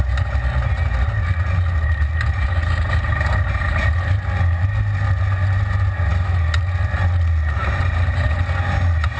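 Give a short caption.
Side-by-side UTV engine running as it drives along a dirt trail, heard from inside the open cab, its pitch rising and falling with the throttle.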